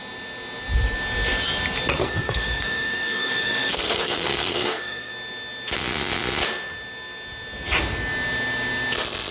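MIG welder laying three short tack welds on a steel tube joint, each a burst of about a second: about four seconds in, about six seconds in, and near the end.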